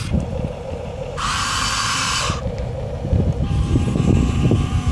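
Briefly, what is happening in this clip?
Small electric motors of a radio-controlled toy excavator whining and changing pitch as it works its arm and bucket, with crackling and scraping as sand is scooped and dropped into a toy dump truck's bed, and a few short hissing bursts.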